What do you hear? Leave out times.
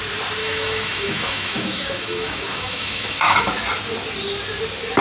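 Pancake batter sizzling steadily in a hot nonstick frying pan as it is poured in from a ladle.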